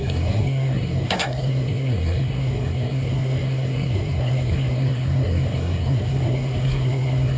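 Duramax diesel pickup engine idling loudly through a straight-up exhaust stack, a steady low rumble. Two short clicks come about half a second and one and a half seconds in.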